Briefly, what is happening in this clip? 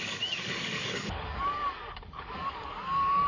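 Cordless drill spinning a red ice auger, boring a hole through lake ice: a loud, steady motor whine with grinding.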